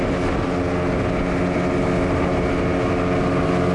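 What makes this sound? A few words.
boat engine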